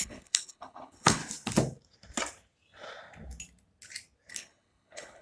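Hands handling a smartphone and its plastic parts: a string of short clicks, scrapes and rustles at uneven intervals, the loudest about a second in.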